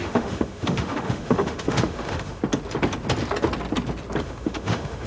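A rapid, irregular series of knocks and clicks.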